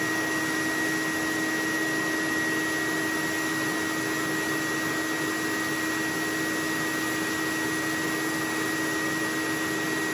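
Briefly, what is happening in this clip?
Shop vac switched on.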